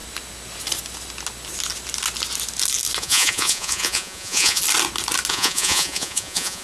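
Wrapper of a 2012 Topps Heritage baseball card pack being torn open and crinkled by hand: a run of crackles and rips, loudest about halfway through.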